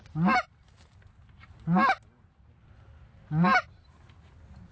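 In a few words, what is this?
goose call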